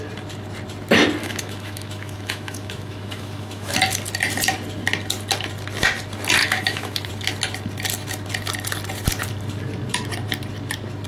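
Hard plastic plug adapter and charger power supply being handled and pushed together: scattered clicks and small rattles, with a sharper knock about half a second in and a few single sharp clicks later.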